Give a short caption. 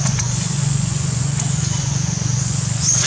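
Steady outdoor background: a continuous low hum and a high, even hiss, with a few faint clicks.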